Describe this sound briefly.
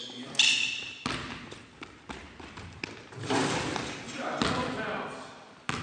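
A basketball bouncing on a hardwood gym floor and sneakers squeaking in short high squeals several times, with shouts and voices in between, in a large gym hall.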